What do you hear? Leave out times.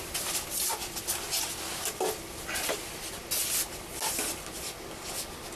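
Styrofoam packaging and a foam model-airplane wing being handled: faint rubbing of foam on foam.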